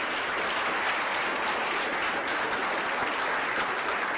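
Audience applauding: many people clapping at once, a dense, steady clatter.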